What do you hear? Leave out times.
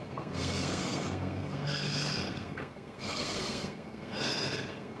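A man breathing hard after a set of dumbbell biceps curls.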